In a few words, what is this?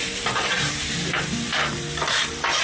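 griddle spatula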